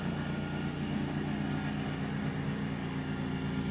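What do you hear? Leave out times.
Small gasoline engines of walk-behind brush mowers running steadily while they cut through tall weeds.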